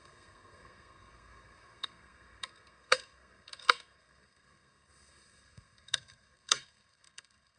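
Oak board splitting along its grain as a froe is levered in the split in a riving brake: a scattering of sharp cracks and ticks as the fibres part, the loudest about two and a half and three and a half seconds in.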